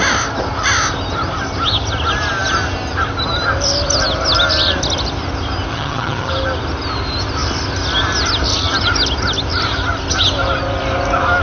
Soundscapes > Nature
Sunday spring morning 03/06/2022
Sunday morning ambience on farm